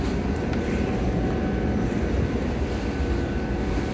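Steady ventilation noise at the bench, an even hiss with a faint high hum running through it.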